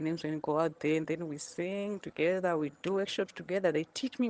Office of Basilwizi Trust, Binga, Zimbabwe - Abbigal Muleya - they teach me what i don't know...
Abbigal describes her work with rural women, the partnership she experiences “they teach me what I don’t know, and I teach them what they don’t know”… and she relates how she re-tells information she has gathered in online research to the local crafts women so that together with them, and based on their knowledge and skills, new products and new ways of production can be developed …
The recordings with Abbigal are archived here:
12 November